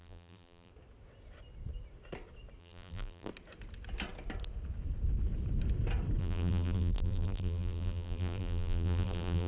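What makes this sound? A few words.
wind noise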